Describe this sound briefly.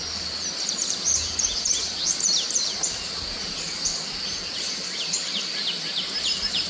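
Songbirds chirping and trilling, over a steady high-pitched buzz, with low rumbling gusts of wind on the microphone now and then.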